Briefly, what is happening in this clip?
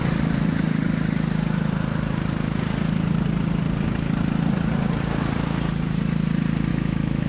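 Racing kart engine under way at speed, heard from on board. Its pitch shifts a few times as the kart slows into corners and picks up again.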